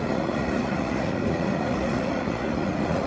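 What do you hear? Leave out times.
A freight train's container wagons rolling past at close range.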